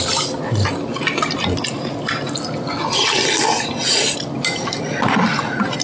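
A spoon working in a bowl of warm broth from acorn-jelly rice soup (mukbap), giving wet liquid and sipping sounds with light clinks of the spoon against the bowl. A sharper clink comes a little after four and a half seconds in.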